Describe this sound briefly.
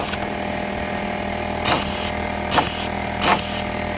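Campbell Hausfeld 1/2-inch pneumatic impact wrench running as it drives a bolt into a wooden playset beam, hammering under a steady run with several sharper bursts.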